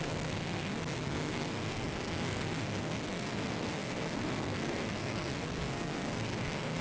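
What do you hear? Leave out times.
Land speed racing car running at speed, heard from an onboard camera in its cockpit: a steady, loud, even rush of engine and wind noise with no change in pitch.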